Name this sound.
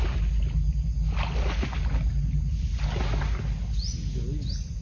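wind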